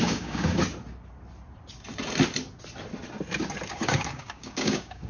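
Vintage toy train cars being handled: irregular clicks, knocks and rustling as pieces are picked up, turned over and set down.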